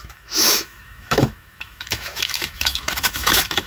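Clear plastic blister pack being torn and peeled away from its cardboard backing card. A short tearing hiss about half a second in, then scattered crackles and clicks of the stiff plastic, busiest around three and a half seconds in.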